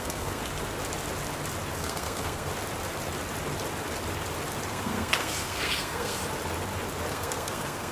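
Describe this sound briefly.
Steady rain falling.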